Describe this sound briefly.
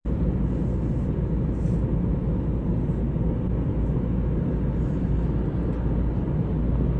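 Steady low rumble of city road traffic, with no single vehicle standing out.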